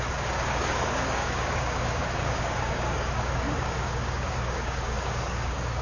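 Seawater washing and breaking against a rocky shore, a steady rushing noise, over a steady low hum and a faint high ticking about three times a second.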